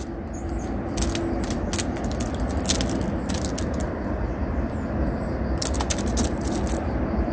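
Eurasian red squirrel's claws scratching and clicking on pine bark in several short clusters as it scrambles on the trunk, over a low steady background rumble.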